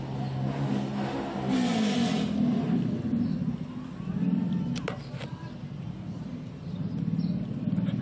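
Dog whining and crying in drawn-out, low, wavering tones right against the phone's microphone, with a short breathy rush about two seconds in. Two sharp knocks against the phone, one near the middle and one near the end.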